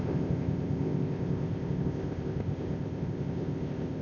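Steady cabin drone of a McDonnell Douglas MD-80 airliner, heard from inside the cabin, with its rear-mounted Pratt & Whitney JT8D turbofans running and a low, constant hum underneath.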